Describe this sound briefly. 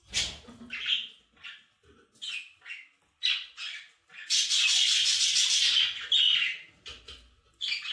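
Budgies chattering and warbling in short bouts with brief pauses.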